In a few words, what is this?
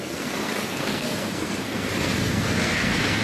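kart engine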